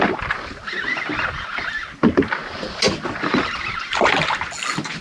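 Water lapping and slapping irregularly against the hull of a drifting boat, with a sharp click about two and a half seconds in.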